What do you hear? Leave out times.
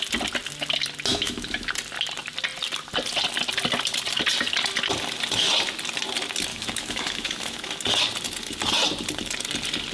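Egg sizzling and spitting in hot oil in a stainless-steel wok, stirred and scraped by a metal spatula with frequent scrapes and clinks against the pan.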